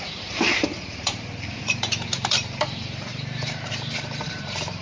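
Brass wire brush scrubbing carbon deposits off a Honda Tiger's aluminium cylinder head in a basin of fuel, with irregular scratchy strokes and light clicks of bristles and metal, over a low steady hum.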